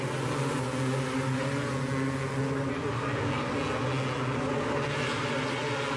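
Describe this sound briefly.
A field of outlaw karts racing on a dirt oval, several engines running together in a steady, continuous drone.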